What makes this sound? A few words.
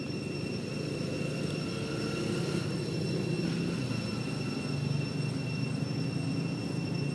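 vehicle engine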